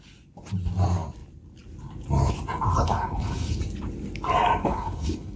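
Dog growling in about three short bouts, the first about half a second in and the last near five seconds.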